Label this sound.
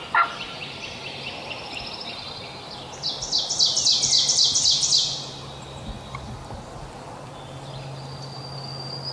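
wild turkey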